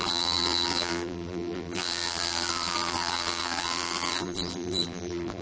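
Power drill driving a screw into the wooden joint of a shutter frame in two runs: a short burst of about a second, then a longer run of over two seconds, the motor's pitch sagging and recovering as the screw bites into the wood.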